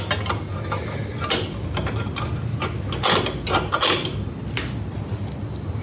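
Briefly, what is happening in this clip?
Scattered light clicks and taps of plastic and metal parts being handled and slid onto the carburetor mounting studs of a small snow thrower engine, a few sharper knocks among them, over a faint steady hiss.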